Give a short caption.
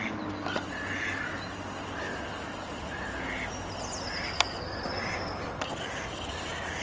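Birds chirping and trilling in short, high, repeated calls, some sweeping down in pitch, over a steady background hiss.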